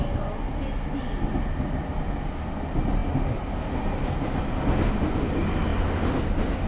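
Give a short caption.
Interior of a JR E217-series motor car gathering speed: the Mitsubishi IGBT inverter and MT68 traction motors give a whine that slowly rises in pitch.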